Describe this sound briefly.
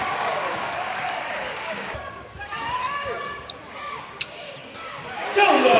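Basketball bouncing on a hardwood court during live play, with players' voices and arena background noise, and one sharp smack late on.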